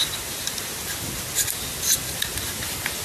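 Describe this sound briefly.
A handful of faint, sharp clicks and taps of metal parts as a Sig Sauer P226 pistol frame is handled.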